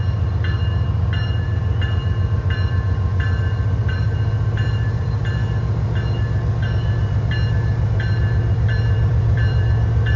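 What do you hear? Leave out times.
BNSF freight train rolling past.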